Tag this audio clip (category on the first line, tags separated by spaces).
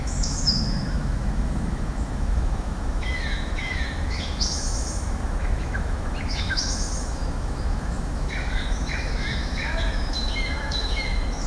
Soundscapes > Nature
alice-holt-forest Dendrophone data-to-sound field-recording nature modified-soundscape phenological-recording sound-installation raspberry-pi soundscape artistic-intervention natural-soundscape weather-data